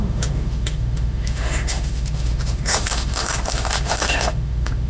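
Small plastic bags of diamond painting drills crinkling and crackling as they are handled and set down, with a cluster of crackles about three seconds in.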